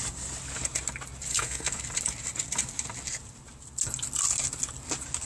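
Mouth sounds of someone eating a crispy fried chicken tender: soft chewing, then from about four seconds in sharp crunches and crackles as the breaded coating is bitten.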